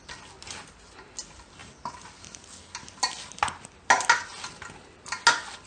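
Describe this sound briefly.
Dough kneaded by hand in a stainless steel bowl.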